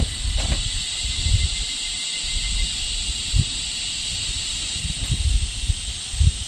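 Steady high-pitched hiss of insects, with a few dull low thumps scattered through.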